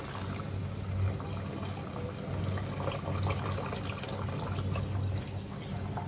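Milk pouring from a glass bowl into a stainless steel pot of cooked rice, a faint, steady liquid splashing, over a low steady hum.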